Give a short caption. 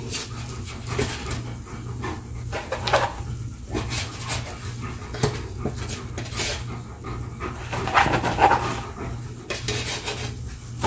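A dog panting close by, with a few light taps and scrapes of a spatula against a frying pan and plastic plates as pancakes are served.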